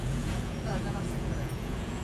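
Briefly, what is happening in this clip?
City street ambience: a steady hum of road traffic with people talking in the background.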